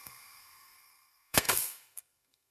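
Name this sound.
staple gun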